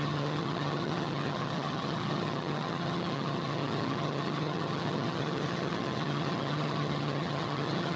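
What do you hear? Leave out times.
Vertical wind tunnel running at flying speed: a loud, steady rush of air up through the flight chamber over a low fan hum.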